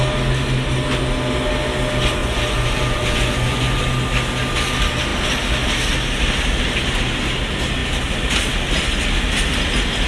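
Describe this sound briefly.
Slovenian Railways class 363 electric locomotive passing with a steady low hum.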